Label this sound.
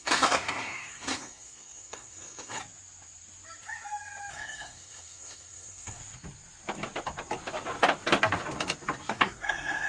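knocking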